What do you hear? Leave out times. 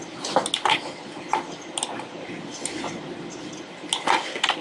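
Computer keyboard keys and mouse buttons clicking: a dozen or so short, irregular taps, some in quick clusters, with pauses between.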